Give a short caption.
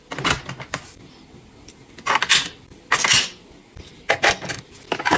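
3D-printed plastic accessories being clipped onto and set into a Milwaukee Packout toolbox stack.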